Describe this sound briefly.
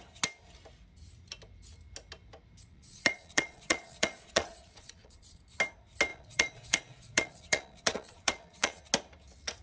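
Hammer striking a metal drift to drive the rear axle out of a 1968 Honda CT90's swingarm.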